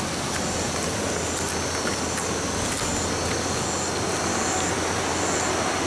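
Evening chorus of singing insects: short high chirps repeating a little more than once a second over a thin continuous trill, faint, with a few soft clicks.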